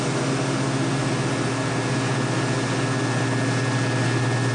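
TIG welding arc running steadily on a wrench: an even electric buzz with hiss, unchanging throughout.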